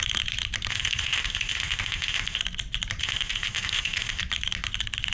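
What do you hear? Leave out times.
Typing on a Typface Univers tadpole-mounted 70% custom mechanical keyboard with stock factory-lubed Cherry MX2A Brown tactile switches in an aluminum plate and GMK Striker keycaps: fast, continuous keystrokes with a gentle, high-pitched sound.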